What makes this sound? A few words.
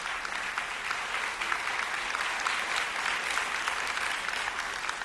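audience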